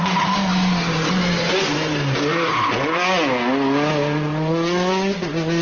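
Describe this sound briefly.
Peugeot 208 T16 R5 rally car's 1.6-litre turbocharged four-cylinder engine at full stage pace.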